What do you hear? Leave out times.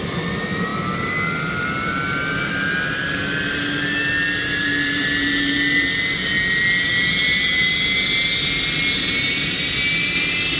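Ilyushin Il-62M's rear-mounted Soloviev D-30KU turbofan engines running loud, with a whine that climbs slowly and steadily in pitch over a constant rush as the engines spool up.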